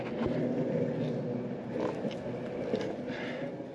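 Longboard wheels rolling over a concrete parking-garage deck: a steady rumble with a few clicks as the wheels cross seams and grit.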